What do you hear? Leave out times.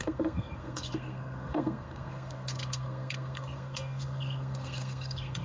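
Scattered light clicks and metal clinks of hand tools, a socket and breaker bar being fitted to the lower control arm bolts, over a low steady hum. A few faint bird chirps.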